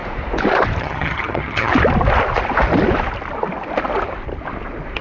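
Water splashing and sloshing unevenly as a person wades through shallow water among lily pads and reeds.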